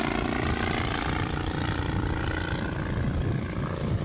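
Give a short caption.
Legal Eagle ultralight's four-stroke Generac V-twin engine on a low pass: its note drops in pitch as the plane goes by and fades into the distance.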